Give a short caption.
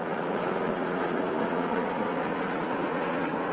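Jet engine noise from a six-ship formation of Kawasaki T-4 jet trainers of the Blue Impulse team.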